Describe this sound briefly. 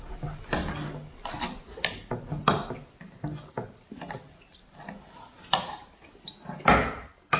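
Cutlery and crockery clinking and scraping as a meal is eaten: irregular light knocks.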